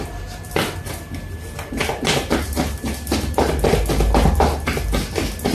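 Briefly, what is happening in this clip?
A deck of tarot cards being shuffled and handled by hand, giving faint, irregular card snaps and taps.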